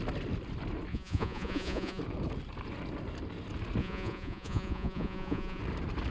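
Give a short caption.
Wind rushing over the microphone while a mountain bike rattles and knocks over a rough dirt trail on a descent, with irregular clatter throughout.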